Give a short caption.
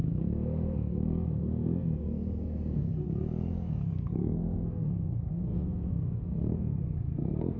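Motorcycle engines running and revving as motorcycles ride past on a rough street, their pitch rising and falling.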